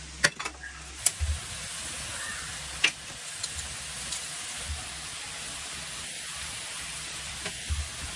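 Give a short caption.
Minced meat and leeks cooking in a frying pan: a steady hiss and low hum, with scattered knocks and scrapes of a wooden spatula against the pan.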